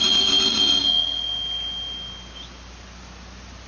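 Altar bell rung at the elevation of the consecrated host: a bright, high ringing that starts suddenly, stays uneven for about a second and then fades out over the next second and a half.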